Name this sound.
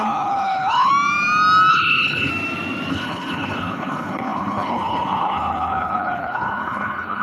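fire engine siren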